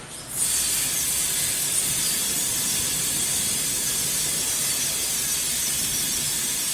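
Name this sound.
order picker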